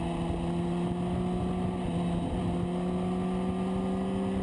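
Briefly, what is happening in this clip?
Aprilia RSV4's V4 engine pulling hard on track, heard from on the bike.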